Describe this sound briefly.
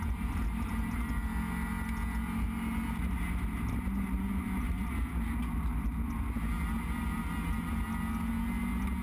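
Dodge Neon race car's SOHC 2.0-litre four-cylinder engine heard from inside the stripped cabin, running hard and loud at racing pace, its pitch holding mostly steady with small rises and dips.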